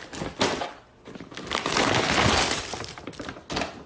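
Clear plastic snack bag and paper gift bag rustling and crinkling as they are handled: a few short rustles, then a long burst of crinkling in the middle.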